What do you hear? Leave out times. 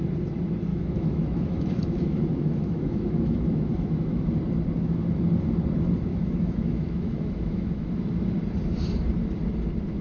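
Steady low engine rumble with a constant droning hum, from inside a large vehicle.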